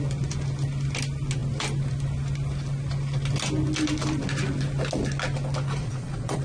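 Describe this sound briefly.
Irregular sharp plastic clicks and snaps as overcurrent trip switches are unlatched and lifted out of a molded plastic breaker accessory tray.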